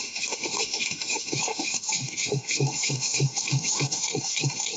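Thick chocolate brownie batter of melted chocolate, eggs and sugar being stirred by hand with a spatula in a stainless steel bowl: wet strokes with scrapes against the bowl's sides, about three a second.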